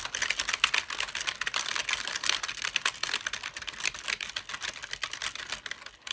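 Fast typing on a computer keyboard: a dense run of quick key clicks, with a brief lull near the end.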